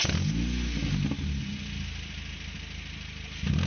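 Honda Civic four-cylinder engine running at the exhaust, blipped up and back down twice, once at the start and again near the end, idling between. The muffler has broken off the flange where it joins the pipe ahead of it, so the exhaust is leaking at that joint.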